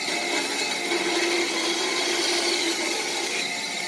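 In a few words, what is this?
band saw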